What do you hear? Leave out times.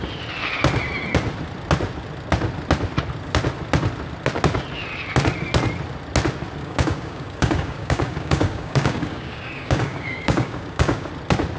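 Daytime aerial fireworks display by Bruscella Fireworks: shells bursting overhead with sharp bangs.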